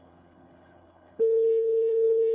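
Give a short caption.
Phone ringback tone as a call is placed.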